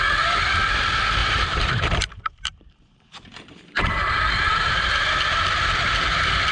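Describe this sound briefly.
Radio-controlled buggy's motor and drivetrain whining under throttle as it drives over pavement, with rough tyre and road noise, heard from on board.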